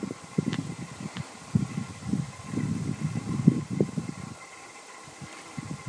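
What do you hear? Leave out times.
Outdoor background noise.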